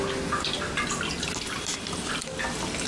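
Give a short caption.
Coconut milk trickling and dripping through a cloth and a stainless steel mesh strainer into a bowl as the ground coconut is squeezed and poured, with scattered small clicks of hands and metal.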